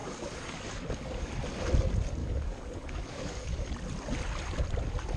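Kayak paddle strokes splashing and dripping in the water, with wind buffeting the microphone in low rumbles.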